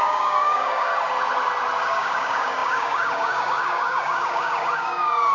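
Several fire truck sirens sounding at once. A wail rises at the start, a fast up-and-down yelp runs through the middle, and near the end the yelp gives way to a long falling wail.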